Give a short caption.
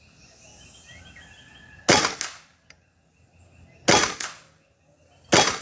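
Karma SLS .22 PCP air rifle firing in semi-automatic mode.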